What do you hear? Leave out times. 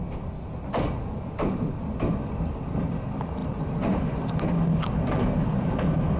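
CFR Class 40 electric locomotive rolling slowly past at close range.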